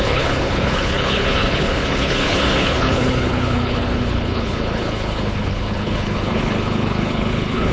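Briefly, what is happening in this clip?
Bajaj Pulsar NS200's single-cylinder engine running under way, its pitch drifting slowly up and down with the throttle.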